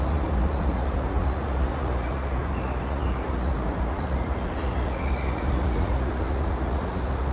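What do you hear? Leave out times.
Steady low rumble of distant traffic, the constant background noise of the site.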